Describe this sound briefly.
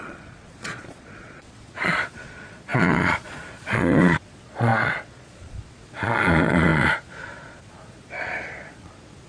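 A person breathing hard and gasping close to the microphone.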